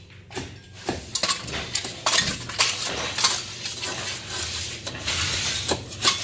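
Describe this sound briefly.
Metal tools scraping and chipping old plaster off a wall.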